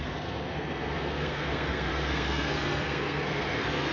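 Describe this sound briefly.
Boeing 737-700's CFM56 jet engines running at low power as the airliner taxis and turns after landing, a steady jet rush over a low hum, growing louder as the engines come round to face the listener.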